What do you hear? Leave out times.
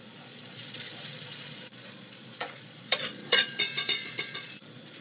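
Potato pieces sizzling in hot oil in a karahi.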